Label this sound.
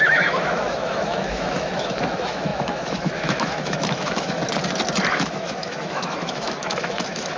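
horse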